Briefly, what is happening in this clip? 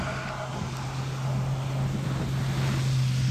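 Wind buffeting the microphone and tyres hissing on a wet road while riding in the rain.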